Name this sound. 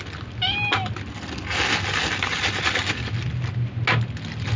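kitten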